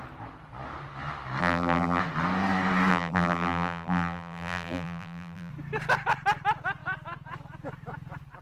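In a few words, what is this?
motorcycle engine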